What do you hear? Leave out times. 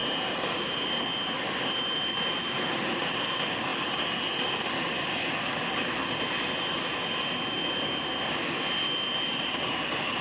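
Jet airliner engines running loud and steady: a continuous rush with a high whine held on top.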